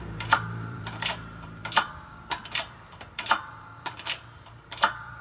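About ten sharp, irregular metallic ticks, each with a brief ring, as a press slowly drives a new tapered wrist pin bushing into a Cummins 4BT connecting rod's small end. A low hum fades out about half a second in.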